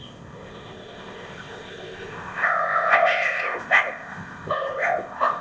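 A faint, drawn-out whine, then dog-like barks and yelps: a run of them about two and a half seconds in and three short ones near the end.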